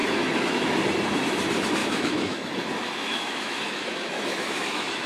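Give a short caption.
Florida East Coast Railway freight cars (flatcars, tank cars and covered hoppers) rolling steadily past through a grade crossing, a continuous loud rumble of wheels on rail.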